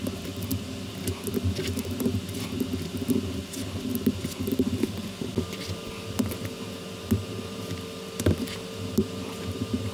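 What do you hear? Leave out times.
Plastic LEGO-compatible building bricks clicking and clattering as they are handled and pressed together, with scattered sharp clicks over a steady background hiss.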